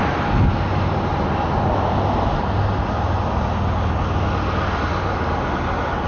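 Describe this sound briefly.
A vehicle engine running steadily close by: a low, even rumble with a thin steady whine over it.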